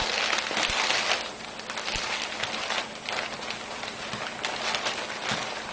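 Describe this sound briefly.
Plastic tea-bag wrappers crinkling and rustling as a cat rolls and squirms on them in a wicker basket. The crackling comes in irregular spells.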